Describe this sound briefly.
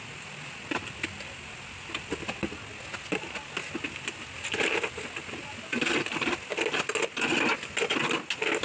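Plastic baby-bottle and pump parts clinking and clattering against a stainless steel wire rack as they are handled inside a UV sterilizer.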